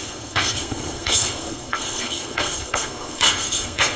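Writing on a board: irregular sharp taps and short scratchy strokes, the loudest about three and a half seconds in.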